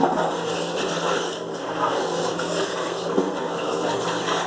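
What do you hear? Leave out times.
Water poured from a cup and splashing over a dog in a bathtub, with a few louder splashes, over a steady hum.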